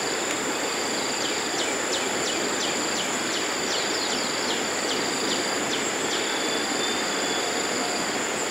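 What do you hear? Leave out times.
Steady high-pitched insect chorus over a soft hiss.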